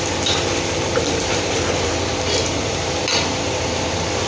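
Wooden spatula stirring thick chicken curry masala in an aluminium pot, with light scrapes and a few knocks against the pot, the sharpest about three seconds in, over a steady low hum.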